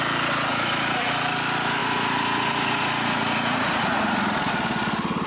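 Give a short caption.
Riding lawn mower engine running steadily.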